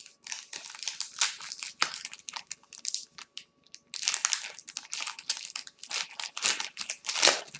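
Plastic wrapper of a 2016 Donruss baseball card pack being torn open and crumpled by hand, a continuous crinkling crackle with a short pause about three and a half seconds in.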